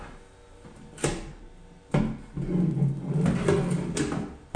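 Handling sounds at a 3D printer: a few sharp plastic knocks and clunks, with rubbing between them, as hands open the enclosure and take a printed part off the bed.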